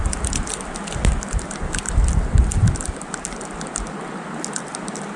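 Snowstorm wind buffeting the microphone in low rumbling gusts that ease off about halfway through, with scattered light ticks and one sharper click about half a second in.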